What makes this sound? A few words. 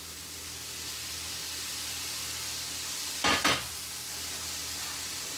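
frying pan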